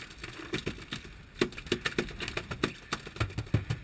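Small bluefin tuna thrashing on the boat's fibreglass deck: a run of irregular knocks and slaps, about three or four a second, with heavier thumps near the end.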